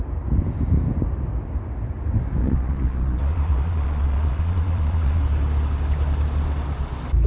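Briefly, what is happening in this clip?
Narrowboat's diesel engine running steadily with a low hum, mixed with outdoor wind noise.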